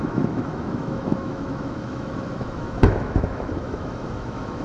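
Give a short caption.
Aerial firework shells bursting in the distance.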